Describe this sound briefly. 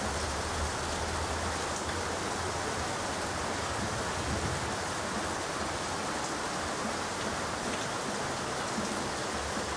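Heavy monsoon rain pouring steadily on trees and roofs, a dense, even hiss that stays at the same loudness throughout.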